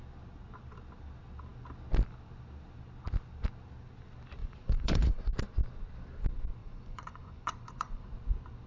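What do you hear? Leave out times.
Scattered metal clicks and clunks of a tool working the belt-deflection adjuster on a 2015 Ski-Doo Summit 800 E-TEC snowmobile's clutch.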